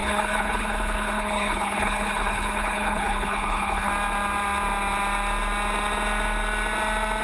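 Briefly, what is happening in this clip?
Racing kart engine running at high revs, heard from on board the kart while following other karts.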